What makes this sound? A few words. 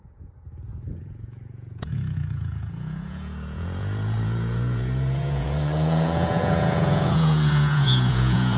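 pit bike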